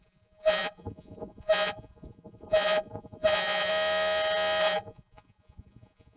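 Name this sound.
air horn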